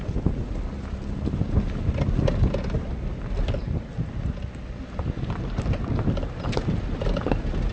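Car driving along a rough gravel dirt track: a steady low rumble of tyres rolling over loose stones, with many small clicks and knocks of gravel under the wheels, and wind buffeting a microphone outside the car.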